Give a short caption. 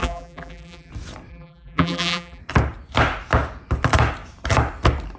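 Chef's knife chopping peeled garlic cloves on a plastic cutting board.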